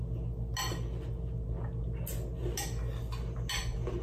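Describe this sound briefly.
Metal spoon clinking against a cereal bowl while cereal is eaten.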